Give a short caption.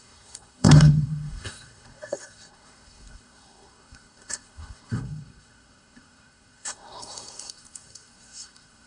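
Rubber mallet tapping a knockdown cabinet's side panel down into the face frame's dovetail groove, which is fitted with a rubber spline.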